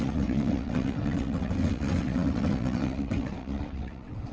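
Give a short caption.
Thameslink Class 700 electric multiple unit running past.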